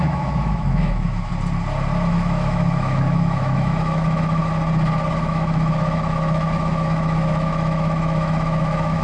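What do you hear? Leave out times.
Folkrace car engine running at idle, heard from inside the stripped cabin.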